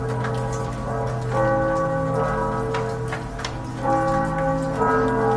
sunday morning church bells, drip drop of melting snow. for whatever reason, the bells are way louder and closer than usual. (Sony PCM D50 XY)